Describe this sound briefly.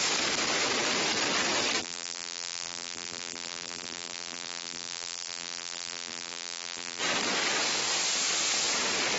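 Ground fireworks fountains and firecrackers going off together in a loud, unbroken crackling hiss, with no separate bangs standing out.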